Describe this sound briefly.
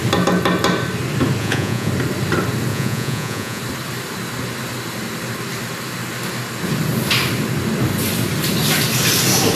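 Wooden spoon stirring miso broth with freshly added water in a stainless steel pot, over a steady hiss. The spoon knocks against the pot now and then.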